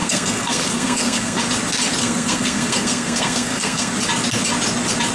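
Clock ticking steadily, about four ticks a second, over a low steady hum, with one sharper click near the end.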